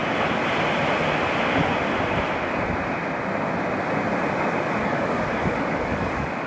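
Sea surf breaking and washing over shoreline rocks, a steady rushing of foaming water.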